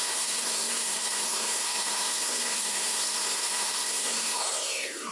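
Belt sander running steadily with a high whine while a piece of oak is held against its moving belt. Near the end the motor winds down and its whine falls in pitch.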